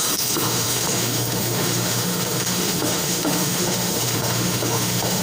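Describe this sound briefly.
Red chili sambal sizzling faintly in a frying pan as it is stirred with a wooden spoon, with a few soft taps and scrapes of the spoon.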